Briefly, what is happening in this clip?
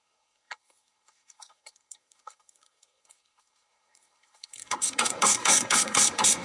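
A few faint isolated clicks.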